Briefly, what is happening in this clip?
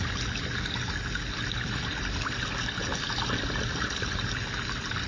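Small loudspeaker driven by an ESP32 sound board playing back a recording of steadily trickling water.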